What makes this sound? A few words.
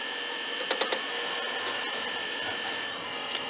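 hum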